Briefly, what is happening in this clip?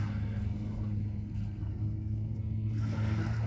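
Personal watercraft engine running at a steady hum.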